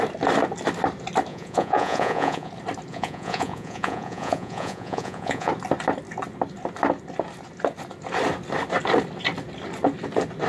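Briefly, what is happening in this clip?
A dog eating chicken, green beans and rice from a bowl: a fast, irregular run of chewing, smacking and lapping sounds.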